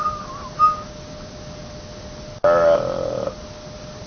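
A man whistles briefly: a short wavering note, then a second short note. About two and a half seconds in, a short hummed voice sound follows.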